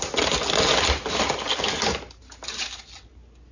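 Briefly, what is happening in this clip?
Food packaging crinkling and rustling as it is handled.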